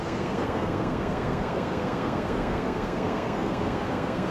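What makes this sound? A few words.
river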